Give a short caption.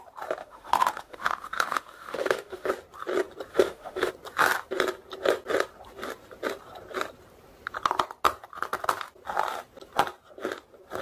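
Biting and chewing dry, roasted Nakumat chunks, one chunk per bite.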